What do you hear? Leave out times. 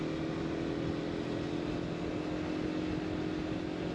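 Motorcycle engine running while riding, its pitch rising and falling with throttle and gear changes, over wind and road noise.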